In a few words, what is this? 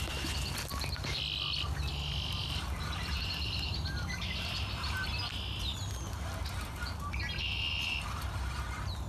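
animal calls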